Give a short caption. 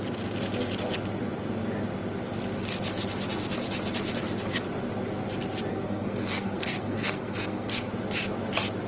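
Scrubbing grime off a 1958 Harley-Davidson Sportster's aluminium engine crankcase by hand.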